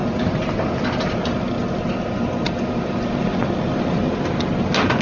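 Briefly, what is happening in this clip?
Wire pet exercise pen rattling and clicking as a kitten climbs its bars.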